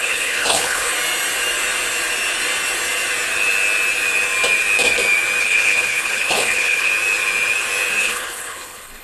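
Electric hand mixer switched on, its whine rising to speed, then running steadily as it beats vegetable shortening frosting base until fluffy, with a few sharp clicks of the beaters against the bowl. It stops shortly before the end.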